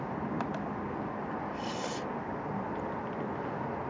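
A spoon clicks lightly against a plastic camping cup, and about two seconds in comes a short slurp of soup. Underneath is a steady background rush.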